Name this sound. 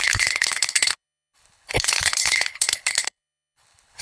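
aerosol can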